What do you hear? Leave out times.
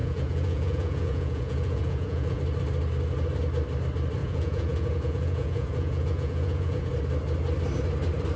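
Two-stroke Polaris snowmobile engine idling steadily.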